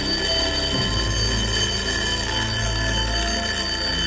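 The twin metal bells of a 1970s Jerger mechanical wind-up alarm clock ringing steadily without a break as its alarm goes off; the old alarm mechanism still works.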